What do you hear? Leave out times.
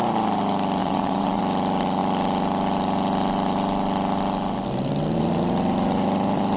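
The Bugatti 100P replica's twin engines running on the ground, driving its contra-rotating propellers with a steady, even hum.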